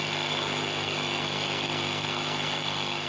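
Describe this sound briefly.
Corded electric jigsaw running at a steady speed as its blade cuts through a wooden board, a constant motor whine with the blade's rapid chatter.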